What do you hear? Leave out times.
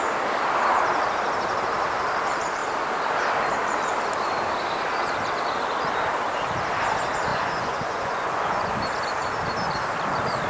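Small birds chirping and singing in short, scattered phrases over a steady outdoor hiss.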